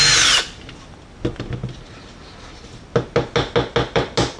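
A cordless drill runs in a short burst, its whine dropping in pitch as it stops. After a couple of faint knocks, a quick even run of about eight sharp knocks follows, roughly five a second.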